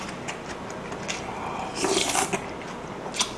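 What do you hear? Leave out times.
Close-miked eating sounds: a mouthful of lettuce-wrapped pork belly being chewed, with many short wet clicks and crunches.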